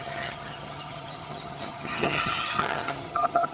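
Mobile phone keypad dialing tones: three short two-tone beeps in quick succession near the end, about four a second, as numbers are keyed in.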